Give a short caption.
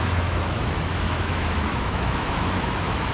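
Road traffic on a rain-wet street: a steady hiss of tyres on wet pavement.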